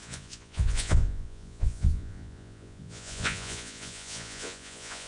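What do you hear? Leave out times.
Plastic comic-book sleeves and packaging crinkling and rustling as they are handled.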